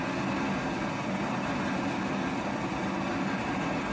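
Dome drive motor of an R2-D2 droid turning the bare, dome-less toothed dome ring, giving a steady whirr of motor and gears. It is switched straight on at full speed and cut off abruptly, with no acceleration ramp.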